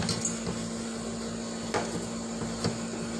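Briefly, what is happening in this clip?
Handling noise on a workbench: a few short light knocks and clicks as a multimeter and small parts are picked up and set down.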